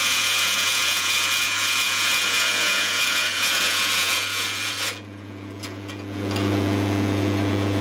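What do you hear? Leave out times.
Emco BS-3 bandsaw with a metal-cutting blade cutting through thin sheet metal, a steady hiss of the blade in the metal over the motor's hum.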